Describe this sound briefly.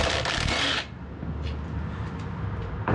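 Metal hand tools clicking and rattling against a valve spring and retainer on a Tecumseh OHV cylinder head as a homemade flat-bar spring compressor is worked, with the keepers being seated.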